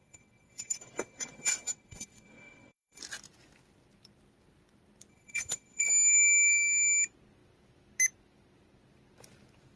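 Tamagotchi virtual pet giving one long steady beep of about a second as it powers on, followed about two seconds later by a single short beep. Before that, light clicks and rustles of the plastic toy being handled.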